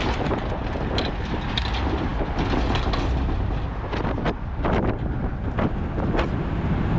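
Wind buffeting an exterior camera microphone at highway speed on a towed trailer load, over steady deep road and tyre rumble, with scattered short pops.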